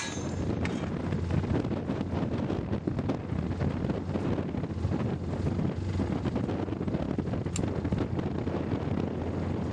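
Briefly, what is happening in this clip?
Scattered single shotgun shots, about nine in all, fired in ones and quick pairs and threes, over steady wind buffeting the microphone.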